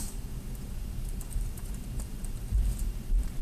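Typing on a computer keyboard: scattered keystrokes, sparse at first, with a burst of louder, low knocks in the last second.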